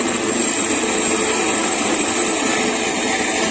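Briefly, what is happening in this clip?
Airbus H145 helicopter's twin turboshaft engines and rotors running, with a steady high turbine whine over dense rotor and exhaust noise.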